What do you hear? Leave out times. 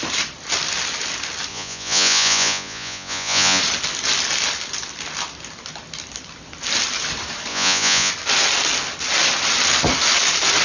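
Plastic polybags crinkling as packaged tracksuits are lifted out of a cardboard box and handled, in irregular rustling bursts.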